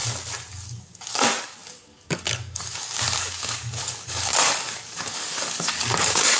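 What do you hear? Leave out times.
Plastic bubble wrap and packaging crinkling and being crushed by hand as a parcel is unwrapped, in irregular rustling bursts with a few sharp cracks early on.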